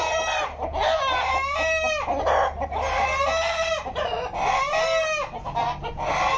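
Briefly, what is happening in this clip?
A flock of caged native (nati) chickens squawking.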